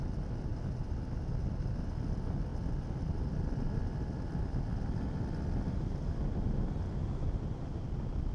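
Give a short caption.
Wind rushing over the microphone of a moving motorcycle, over the running engine.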